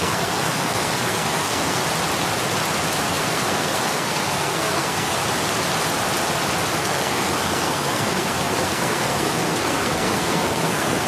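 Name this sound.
rain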